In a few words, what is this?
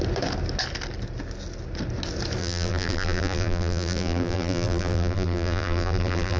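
plastic packaging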